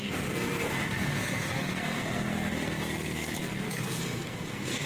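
Street traffic: a small vehicle engine running steadily, getting louder about a second in, with a few light clicks near the end.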